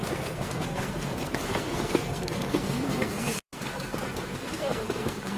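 A steady low engine hum, with indistinct voices in the background.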